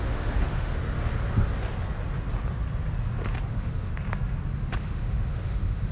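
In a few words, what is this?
wind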